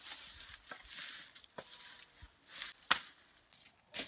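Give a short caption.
Hatchet blows chopping dry branches: several sharp strikes at irregular intervals.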